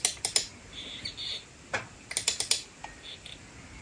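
Computer mouse button clicking in quick double-clicks to open icons. There is a cluster of sharp clicks at the start, a single click about two seconds in, and another quick cluster just after it.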